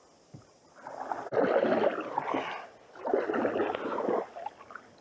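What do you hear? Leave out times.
Canoe paddle strokes through the water.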